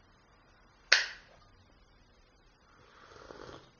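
A single sharp snap from the hands about a second in, then a soft sip from a mug near the end.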